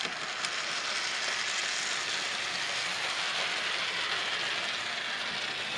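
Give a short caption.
An 00 gauge model train, a B17 locomotive hauling wagons, running past on Peco Streamline code 100 track, with the motor whirring and the wheels rattling along the rails.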